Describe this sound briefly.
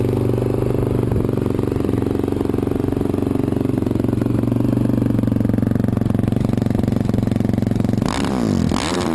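Honda CRF450X's single-cylinder four-stroke engine, breathing through a custom Blue Flame Performance exhaust (DEP header, link pipe and EVO muffler), idling loud and steady.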